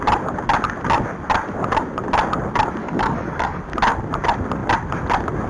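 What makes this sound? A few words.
horse hooves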